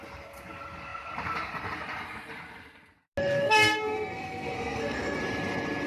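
Diesel locomotive trains passing. First comes the steady running noise of a locomotive approaching at a distance. After a sudden cut about three seconds in, a KAI CC 201 diesel-electric locomotive passes close and much louder, its horn sounding over the engine and wheel noise.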